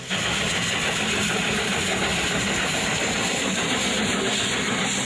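Steam locomotive passing close by: a steady hiss of steam mixed with the rolling noise of the train.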